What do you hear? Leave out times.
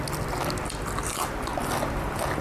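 Close-up chewing and biting of crisp fresh vegetable leaves, with many small irregular crunches and mouth clicks.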